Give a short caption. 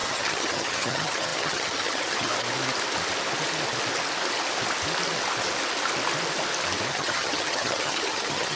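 Recorded river ambience: steady rushing and flowing water.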